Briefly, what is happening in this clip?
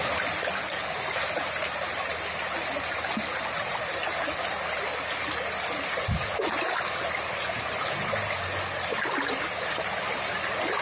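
Shallow, rocky stream running steadily over stones, with scattered small splashes and clicks.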